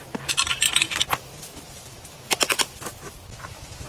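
Small sharp clicks and taps from metal alligator clips and wires being handled and clipped onto terminals, with a quick run of about five loud clicks a little past halfway.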